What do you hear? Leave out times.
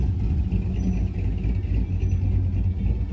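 Engine of a lowered 1960s Chevrolet C10 pickup running, a steady low rumble close by.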